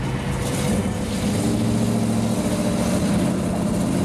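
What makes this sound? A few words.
car engine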